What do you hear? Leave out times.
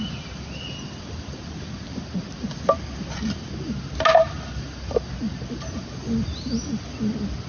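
A knife blade striking a bamboo tube.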